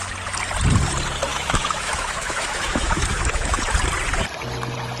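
Shallow river water trickling and splashing over stones close to the microphone, with a few small ticks throughout. A couple of low thumps come about a second in.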